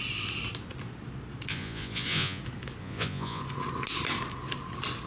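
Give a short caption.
Fingers picking at the pull tab and flaps of a glossy white cardboard Apple Watch box: a string of sharp clicks and ticks of card.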